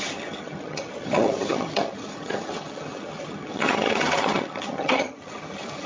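A board being turned around and re-clamped in a bench vise: several sharp wooden knocks, and two short rough stretches of scraping and rattling as the vise is worked, the second about four seconds in with a quick rattle as the vise is tightened.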